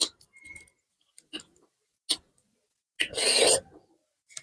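Close-up eating mouth sounds while finishing rice by hand: a few sharp, spaced-out lip and tongue clicks, and two longer smacking sounds, one at the start and one about three seconds in.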